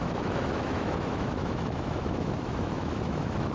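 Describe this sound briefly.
Steady rush of wind over a motorcycle-mounted camera microphone on a BMW R 1200 GS Adventure ridden at about 90 to 110 km/h, with the bike's running noise mixed in.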